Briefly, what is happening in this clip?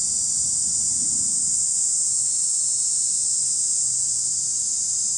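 Cicadas singing in the trees: a steady, high-pitched shrill drone with no breaks.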